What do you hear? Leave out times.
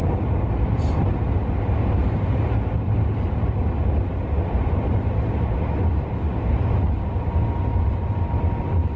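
Steady low rumble of the 285 series Sunrise sleeper train running across a steel truss railway bridge, heard from inside the car.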